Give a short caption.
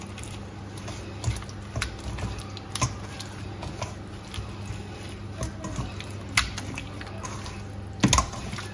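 Wet squelching and slapping as a gloved hand kneads and rubs tandoori marinade into raw chicken pieces in a stainless steel bowl, with scattered soft knocks.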